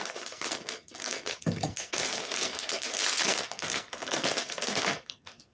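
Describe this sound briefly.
Plastic fruit-snack pouch crinkling as it is cut open with scissors and pulled apart by hand.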